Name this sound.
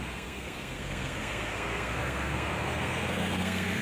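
road traffic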